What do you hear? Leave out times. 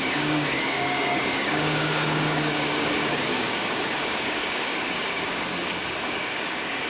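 Piper PA-25 Pawnee's piston engine and propeller running in flight, heard from inside the cockpit with airflow noise.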